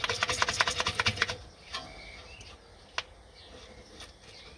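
A metal brake caliper slide pin twisting in its bore, which has been wet with WD-40: a quick run of rattling clicks for about a second and a half, then a single click about three seconds in.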